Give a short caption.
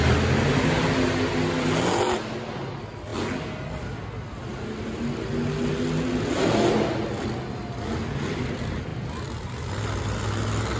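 Monster truck engines running and revving, the revs rising and falling several times as the trucks drive across the arena floor.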